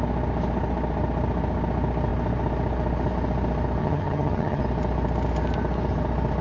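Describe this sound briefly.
Detroit Diesel Series 60 engine of a 2001 MCI D4000 coach running steadily, heard from on board the bus, with a low drone and a steady whine that hold unchanged.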